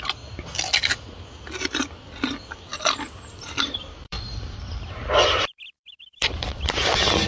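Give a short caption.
A gorilla chewing and crunching food close to the microphone, with irregular sharp crunches and smacks.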